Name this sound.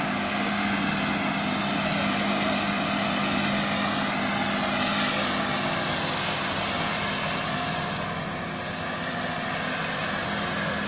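combine harvester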